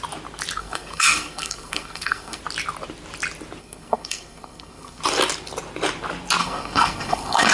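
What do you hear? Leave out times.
A person eating spicy seafood papaya salad, chewing with many short, sharp crunches throughout.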